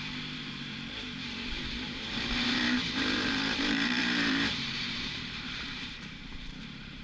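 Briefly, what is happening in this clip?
Motocross bike engine revving hard and easing off again and again as it is ridden through the gears, heard close from on the bike.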